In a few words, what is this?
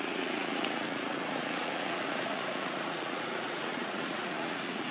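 ambient noise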